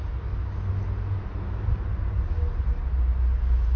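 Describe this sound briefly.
Outdoor background noise: a steady low rumble that swells and eases.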